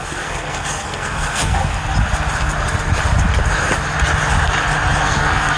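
Muffled footsteps on grass from a miniature horse and the person walking behind it: low, irregular thudding and rustle that grows louder about one and a half seconds in.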